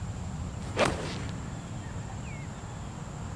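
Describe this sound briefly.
Sand wedge striking a golf ball on a full 100-yard approach shot.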